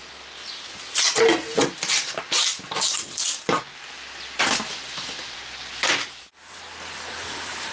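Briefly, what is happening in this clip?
Drawknife shaving a spruce shake clamped in a wooden shaving horse.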